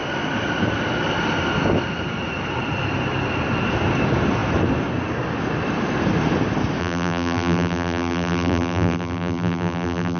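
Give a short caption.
Motorcycle ride in traffic: wind rushing over the microphone over the running engine.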